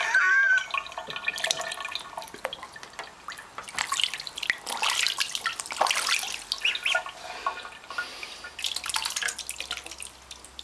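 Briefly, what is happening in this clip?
A duckling splashing and bathing in water in a stainless-steel kitchen sink, in irregular bursts of splashes and drips with short quieter gaps between them.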